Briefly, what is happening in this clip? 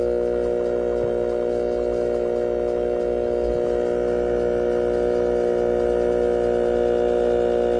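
Espresso machine's pump running with a steady drone during a shot extraction.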